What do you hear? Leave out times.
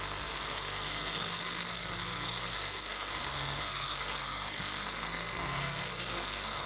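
KM electric straight-knife cloth cutting machine running steadily as its upright blade cuts through a thick stack of layered fabric, giving a constant high-pitched motor whine.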